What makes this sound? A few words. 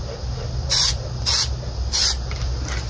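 spray paint can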